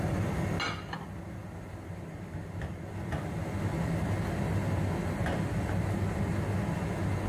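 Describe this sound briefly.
Utensils knocking and scraping against a bowl and a nonstick frying pan while squid in sauce is stirred, over a steady low hum.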